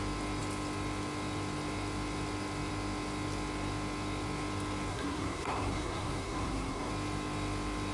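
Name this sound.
hum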